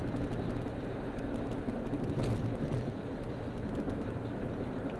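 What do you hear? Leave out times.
A car driving in freeway traffic: steady engine and road noise with a low drone, broken by a few brief knocks.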